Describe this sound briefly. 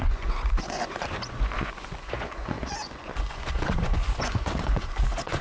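Footsteps crunching in snow, irregular and close, with wind rumbling on the microphone.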